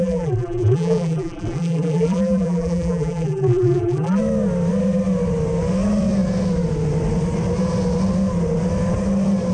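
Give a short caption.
Electric motors and propellers of an FPV racing quadcopter whining, their pitch rising and falling constantly as the throttle is worked through turns and dives.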